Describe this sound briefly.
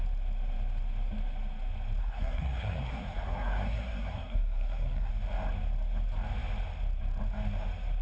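A Jeep Wrangler LJ Rubicon driving, heard from under its front axle.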